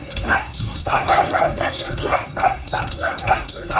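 A dog barking in a quick run of short, high yips, about three or four a second.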